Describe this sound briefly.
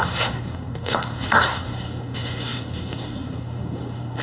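Chef's knife chopping an onion on a wooden cutting board.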